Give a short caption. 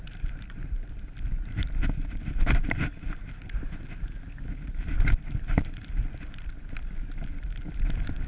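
Skis sliding and scraping over packed snow on a downhill run.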